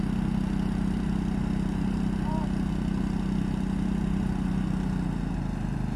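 An engine idling steadily, with an even low hum.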